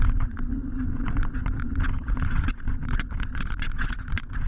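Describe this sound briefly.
Mountain bike rolling over a gravel track, heard from a handlebar-mounted camera: a steady rumble of knobbly tyres on loose stones with wind buffeting the microphone, and frequent small clicks and rattles from the bike and flicked-up gravel.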